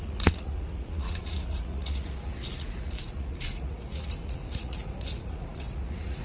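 Small kitchen knife cutting a green chilli held in the hand, a scattered run of short crisp snicks as the blade goes through the chilli, with a sharper click about half a second in and again near the end. A steady low hum runs underneath.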